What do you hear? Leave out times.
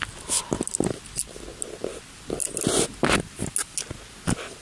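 Small plastic toy being handled: a scattering of irregular light clicks and taps with faint rustling.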